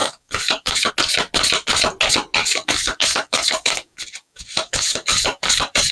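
A deck of oracle cards being shuffled overhand: a quick run of soft card slaps and riffling as small packets drop from one hand into the other, pausing for about half a second a little past halfway before resuming.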